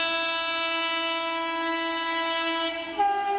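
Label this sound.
train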